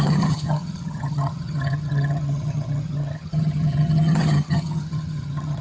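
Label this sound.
leopard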